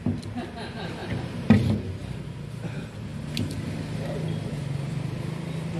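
Knocks as a car engine's valve cover is handled and set down on a corrugated metal sheet, the loudest about two seconds in. A steady low hum runs beneath from about halfway.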